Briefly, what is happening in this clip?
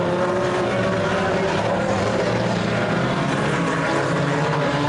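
Several U-car class stock cars racing on a dirt oval, their engines running hard together, several pitches overlapping and slowly rising and falling as the cars go through the turns.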